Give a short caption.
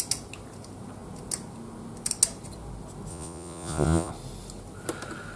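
Scattered light clicks and taps of small hard objects being handled at a hobby workbench.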